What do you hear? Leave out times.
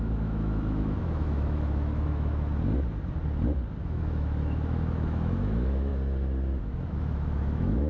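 Kawasaki Z900 inline-four with an aftermarket exhaust, idling low and revved up briefly several times as it creeps through traffic; each rev climbs and drops back quickly.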